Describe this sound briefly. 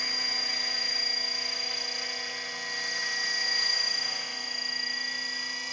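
Align T-Rex 600 radio-controlled helicopter in flight: a steady high whine with a rotor hum underneath, its pitch wavering a little and its loudness swelling and fading as the helicopter moves about.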